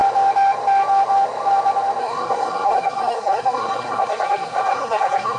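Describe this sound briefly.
Morse code (CW) coming from a shortwave radio: a tone keyed on and off in dots and dashes over steady band hiss.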